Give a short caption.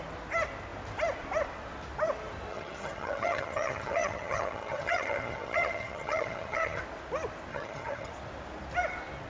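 Hunting dog giving tongue on a hare's trail.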